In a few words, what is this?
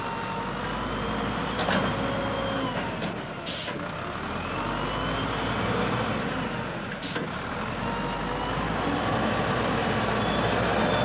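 wheel loader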